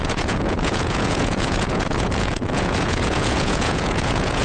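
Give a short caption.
Strong wind buffeting the microphone on a moving ship's deck.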